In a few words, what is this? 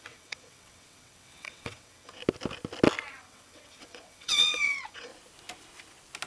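kitten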